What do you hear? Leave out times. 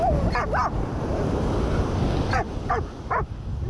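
A dog barking repeatedly in short runs of two to four barks, over the steady wash of surf breaking on the beach.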